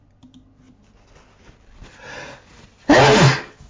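A man sneezes once, very loudly, after a drawn-in breath; the sneeze comes from allergies.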